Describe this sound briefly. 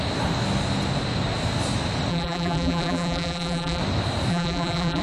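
Steady background hum and hiss of the room, with a faint thin high whine held throughout and no distinct events.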